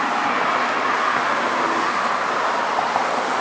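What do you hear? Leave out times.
Steady hiss and rumble of road traffic going by, an even wash of noise with no single vehicle standing out.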